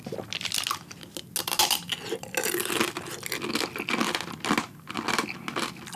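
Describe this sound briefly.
Close-miked crunching and chewing of strawberry tanghulu: the hard, glassy sugar shell cracks between the teeth in many sharp crackles, one after another.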